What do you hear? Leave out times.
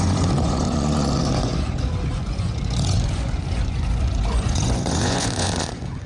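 Car engines running as cars drive past one after another.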